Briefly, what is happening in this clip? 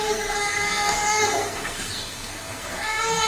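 Liturgical chant of long, steadily held notes in a reverberant church.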